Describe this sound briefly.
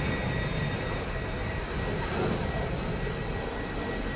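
Jet aircraft engine noise, a steady loud rush with a constant high-pitched whine running through it.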